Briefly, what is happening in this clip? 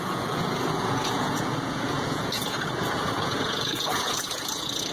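Steady street traffic noise, with a few short knocks of a ladle against a large steel pot of watermelon juice as it is stirred and scooped.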